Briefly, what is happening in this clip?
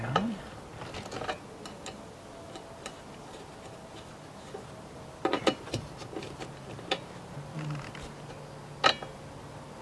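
Socket ratchet clicking as the wiper-arm nut is turned.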